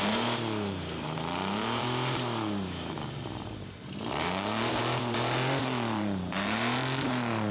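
1978 AMC Pacer's engine revved over and over while parked, its pitch rising and falling in repeated swells. It eases off briefly about three and a half seconds in before revving again.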